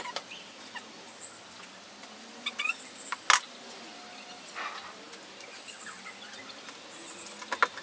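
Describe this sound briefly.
Masking tape being pulled off the roll and pressed onto a plexiglass-covered cube, with short squeaks from the unrolling tape and many sharp taps and clicks from hands and tape on the panels.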